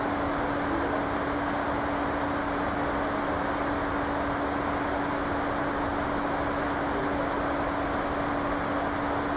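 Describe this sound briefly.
Steady background hiss with a constant low hum underneath, unchanging throughout, with no other sounds.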